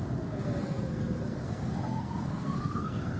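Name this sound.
siren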